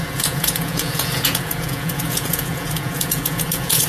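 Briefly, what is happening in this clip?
Egg cooking in a rectangular tamagoyaki pan over a gas flame: a faint, fine crackling over a steady low hum, with a few sharp clicks and knocks as the metal pan and utensils shift on the burner grate.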